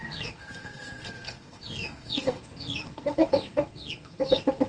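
Chickens: repeated short, high peeps that fall in pitch, and from about two and a half seconds in, short runs of low clucking.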